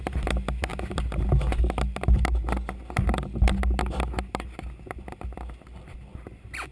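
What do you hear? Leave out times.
Handling noise: the camera's housing scraping, rustling and bumping against dark fabric.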